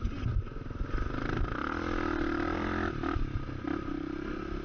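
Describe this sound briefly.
Suzuki dual-sport motorcycle's engine running at low speed, the throttle opened and closed over and over so the pitch keeps rising and falling. Frequent clattering knocks come from the bike as it bounces through deep ruts.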